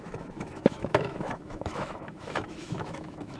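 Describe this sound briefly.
Cardboard boxes of data cable being handled close to the microphone: irregular knocking, scraping and rustling of cardboard and cable.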